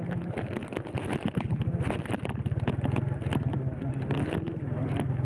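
Small motorcycle engine running steadily while riding over a rough road. Frequent sharp knocks and rattles come from the bumps.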